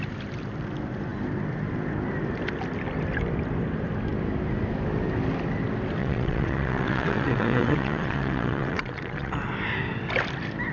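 Small fishing boat's engine running steadily as the boat moves along the water. A few sharp knocks come near the end.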